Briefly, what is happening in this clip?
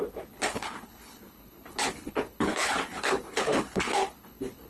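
Latex twisting (modelling) balloons rubbing and squeaking against each other and the hands as they are twisted and pressed into shape, in a string of short, irregular squeaks and rustles.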